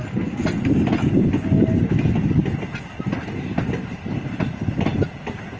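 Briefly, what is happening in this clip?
Steam whistle of ex-Great Western 2-10-0 locomotive #90 blowing long, long, short, long, the grade-crossing signal, as the locomotive pulls out. After the last blast its passenger coaches roll past, wheels clicking over the rail joints, fading as the train moves away.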